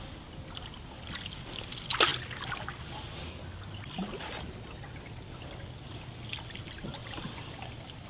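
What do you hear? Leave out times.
Canoe paddling on calm water.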